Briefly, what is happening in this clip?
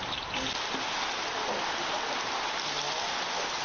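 Hot oil sizzling steadily in a pan as peeled boiled quail eggs fry.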